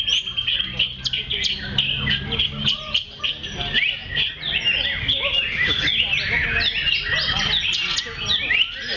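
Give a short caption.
White-rumped shamas singing in a songbird contest, several caged birds at once: a dense, unbroken run of rapid whistled and chattering phrases with many sharp clicking notes.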